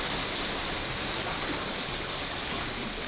Below the house, Sound of the waves, Small fishing village
15 October 2014, 13:03